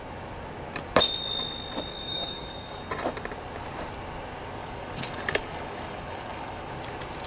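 A small bell rings about a second in, struck several times in quick succession and ringing out for almost two seconds. This is followed by scattered light clicks and taps as a hamster pushes through a small hinged flap door and steps out.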